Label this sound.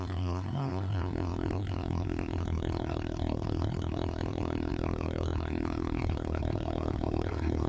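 vehicle engine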